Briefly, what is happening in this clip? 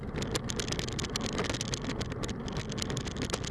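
Wind buffeting the microphone of a handlebar-mounted camera on a moving bicycle, a loud steady rumble mixed with tyre noise on asphalt and many small clicks and rattles.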